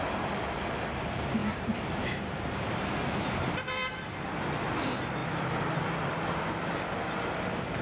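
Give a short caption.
Steady city street traffic noise.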